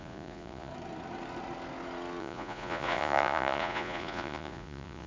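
Small engine of a vibrating plate compactor running steadily. About two and a half seconds in, a louder rushing noise swells and fades over a second or two.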